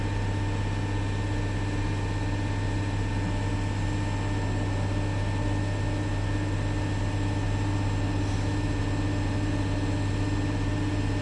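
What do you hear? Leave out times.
Mobile crane's engine running steadily, a low even drone with fixed tones above it.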